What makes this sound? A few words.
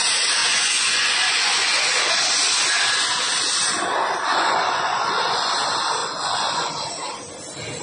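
hiss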